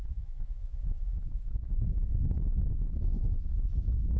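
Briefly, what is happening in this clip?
Wind buffeting an exposed microphone: a loud, gusting low rumble.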